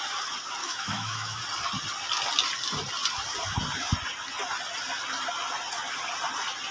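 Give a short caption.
Steady hiss of rain falling.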